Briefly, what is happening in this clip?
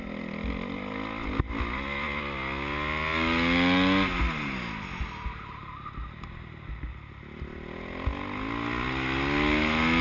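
Motorcycle engine, heard from the rider's helmet with wind rush, revving up hard through the gears and dropping back for the corners.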